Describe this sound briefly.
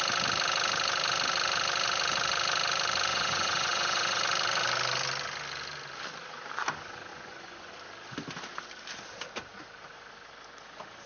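Nissan ZD30 3.0-litre four-cylinder diesel running with a steady diesel knock, heard close up in the open engine bay.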